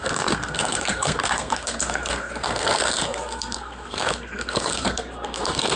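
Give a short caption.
Foil snack bag crinkling and rustling as it is handled and opened, in dense, irregular crackles.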